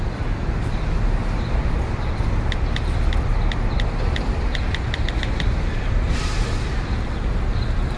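Outdoor ambience: a steady low rumble of wind and distant traffic, with a small bird giving a quick, uneven run of short high chirps from about two and a half to five and a half seconds in. A brief rushing hiss follows about six seconds in.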